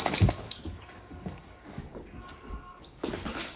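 Great Danes getting up and moving about: a flurry of clicks and rattles in the first second, a short faint high whine about two and a half seconds in, and a brief rustle of movement near the end.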